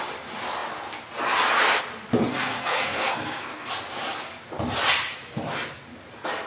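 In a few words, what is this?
plastering tool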